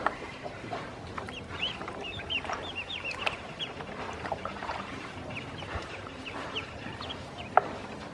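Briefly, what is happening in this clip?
A group of yellow ducklings peeping, a steady stream of short high cheeps.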